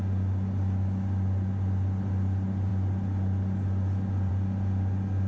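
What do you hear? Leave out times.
1943 GE 80-ton diesel-electric switcher locomotive running along the track, its diesel engine giving a steady deep drone heard from on board.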